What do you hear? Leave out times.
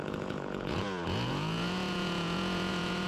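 Two-stroke chainsaw running at high speed while its carburettor mixture screw is turned.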